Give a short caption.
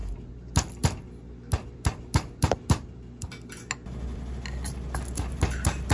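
A metal spoon scrapes and stirs dry semolina in a steel pot.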